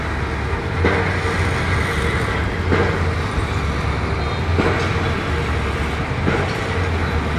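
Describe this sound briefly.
Steady hum of heavy city traffic heard from high above, with faint steady tones.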